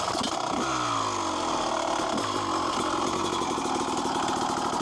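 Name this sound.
motorcycle engine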